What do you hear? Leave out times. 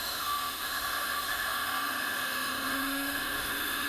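Harbor Freight Chicago Electric 3-inch electric cutoff tool running under load, its thin Warrior abrasive wheel grinding through a 3/4-inch grade 8 steel bolt. It makes a continuous motor whine over the grit of wheel on steel, and the pitch sags and recovers as pressure on the cut changes.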